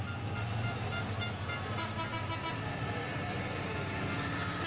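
Scania race truck's diesel engine running hard as it comes through a corner. A series of short, evenly spaced horn toots repeats over it, with a quick rattle of sharp strokes about two seconds in.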